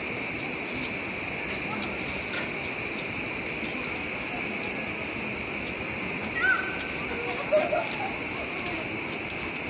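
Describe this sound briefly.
A steady, high-pitched insect chorus drones without a break.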